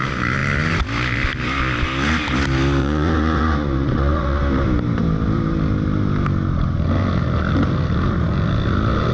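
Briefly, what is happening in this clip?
Off-road racing motorcycle engine running hard, its pitch rising and falling over and over as the throttle opens and closes.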